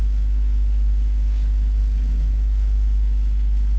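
Steady low electrical mains hum with a stack of overtones, picked up by the recording microphone, with two faint soft low sounds, one at the start and one a little past the middle.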